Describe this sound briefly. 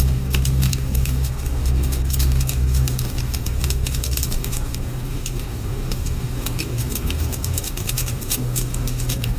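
Collar-stay rake scraping back and forth over the pins of a padlock's Corbin core, with a collar-stay tension wrench holding tension. It makes rapid, irregular light clicking and scratching, with a few sharper clicks, over a low steady hum.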